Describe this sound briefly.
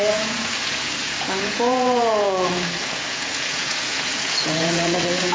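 Fish with tomato, onion and ginger sizzling steadily in a nonstick wok, with a few light knocks from the utensils.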